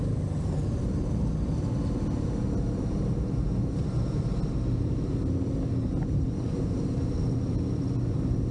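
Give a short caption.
Motorcycle engine running on the move, its pitch rising and falling a few times over a steady low rumble.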